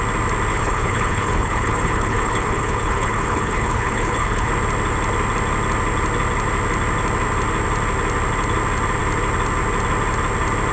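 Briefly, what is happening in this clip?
Kenworth road-train prime mover's diesel engine idling steadily with the truck standing still. A constant high-pitched whine sits over it.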